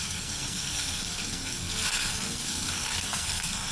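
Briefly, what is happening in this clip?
Food sizzling steadily on a hot steel teppanyaki grill: fried garlic and a thick A5 Kobe beef steak searing. Scattered short clicks and scrapes of the chef's steel knife and spatula on the grill plate come through the sizzle.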